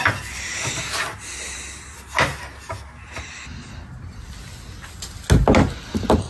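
Knocks and clatter from handling a wooden tiller handle and workshop parts, with a sharp tap about two and a half seconds in and a cluster of loud thumps and clanks about five and a half seconds in.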